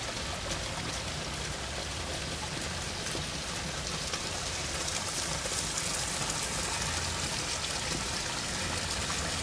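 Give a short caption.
Water of a pondless waterfall running steadily and trickling over rocks.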